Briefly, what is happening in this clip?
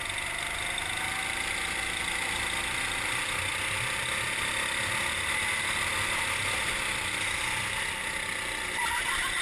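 Racing kart engine heard from a camera mounted on the kart, its pitch rising and falling with the throttle through corners and straights.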